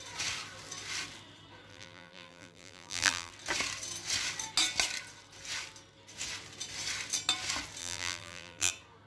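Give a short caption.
Stainless steel spoon stirring and tossing puffed rice with chopped vegetables and spices in a bowl to mix bel puri.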